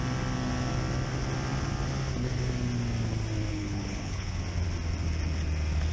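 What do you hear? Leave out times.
Britten V1000's 999 cc 60-degree V-twin at racing speed, revving up through the gears and dropping back several times, its pitch rising and falling, with wind rushing past.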